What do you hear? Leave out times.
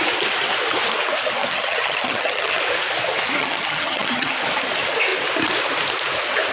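Steady, even rushing noise outdoors, with a few sharp clicks.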